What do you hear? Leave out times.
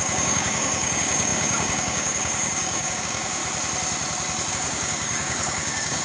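Band saw running steadily, its blade cutting through timber planks, with a high whine over the motor.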